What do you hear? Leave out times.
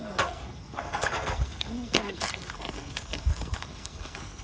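Street cat meowing repeatedly in short, wavering calls, mixed with a few sharp clicks and low handling rumble.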